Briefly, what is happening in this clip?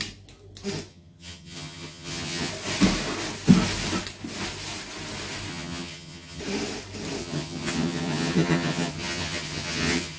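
Margarine melting and starting to sizzle in a stainless steel pot, a faint hiss with fine crackle. Scattered knocks and clicks of kitchen handling sound over it, with a few heavier thuds.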